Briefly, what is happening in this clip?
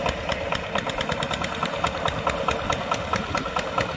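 Kubota tractor's diesel engine running while plowing.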